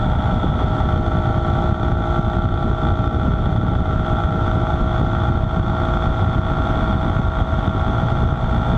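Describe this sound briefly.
1969 Honda SL90's small single-cylinder four-stroke engine running at road speed, with wind buffeting the microphone.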